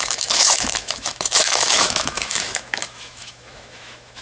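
Metallic foil wrapper of a football trading-card pack crinkling and tearing as it is opened, dense crackling for about two seconds that dies down.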